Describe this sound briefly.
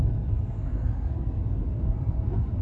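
Steady low rumble of a car driving on a snow-covered road, heard from inside the cabin: engine and road noise.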